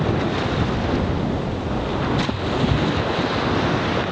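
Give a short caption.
Ocean waves washing onto a sandy shore.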